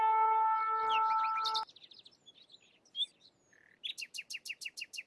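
A long, steady horn blast holds for almost two seconds and then cuts off. After it a common nightingale sings varied chirps and whistles, ending in a fast run of repeated notes.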